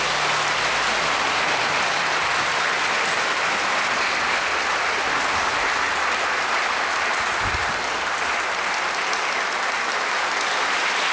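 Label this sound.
audience applause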